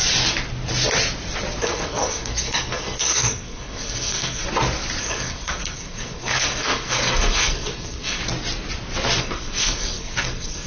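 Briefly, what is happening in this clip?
Paper and craft tools being handled on a table: irregular light clicks, taps and rustles of cardstock.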